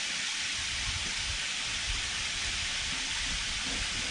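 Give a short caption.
Steady hissing background noise.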